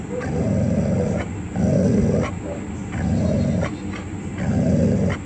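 Golden retriever growling low over his food bowl, four rumbles of about a second each with short pauses between: resource guarding as a grabber tool is held at the bowl.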